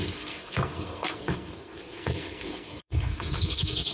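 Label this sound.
bird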